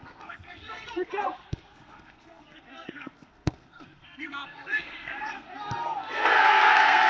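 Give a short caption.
A football kicked hard on an artificial pitch.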